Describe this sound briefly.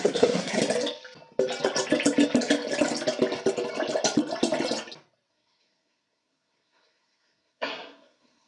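Fiji Water poured from two plastic bottles at once into a tall glass, in three long pours, the pitch rising as the glass fills. Before the pouring, a run of sharp clicks and crackles.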